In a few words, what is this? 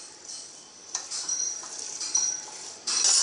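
spatula stirring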